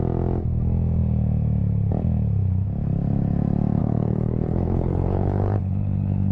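Yamaha motorcycle with an aftermarket exhaust being ridden in third gear at a steady pace. The exhaust note is loud and holds fairly even, with small rises and dips in revs.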